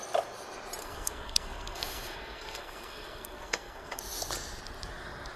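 Electric bicycle rolling along an asphalt road. There is a low rumble of wind and road noise, with scattered light clicks and rattles.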